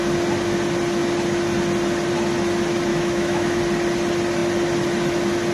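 Steady machinery hum: one constant mid-pitched tone over an even hiss, holding level throughout.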